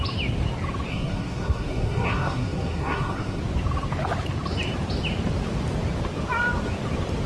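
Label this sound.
bird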